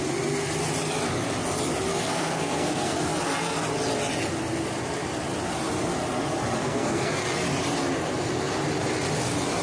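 Several 305 sprint cars' V8 engines running hard at racing speed on a dirt oval, with cars passing close by one after another so the engine pitch rises and falls.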